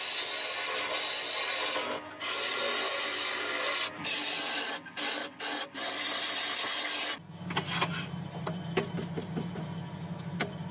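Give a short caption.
A gouge cutting a spinning branch blank on a JET wood lathe: a loud, rough scraping broken by many short pauses as the tool comes off and goes back onto the wood.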